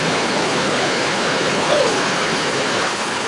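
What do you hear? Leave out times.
Forest stream rushing over rocks, a loud, steady hiss of water.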